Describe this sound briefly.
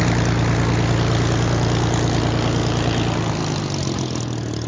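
Spitfire's Rolls-Royce Merlin V12 aero engine running steadily with the propeller turning.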